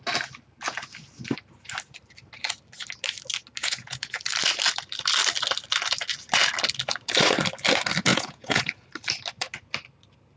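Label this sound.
trading cards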